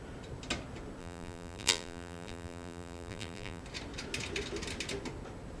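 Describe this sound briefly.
Sharp metallic clicks and taps as motherboard standoffs are fitted into a computer case, scattered and irregular.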